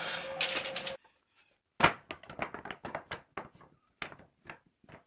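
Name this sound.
table saw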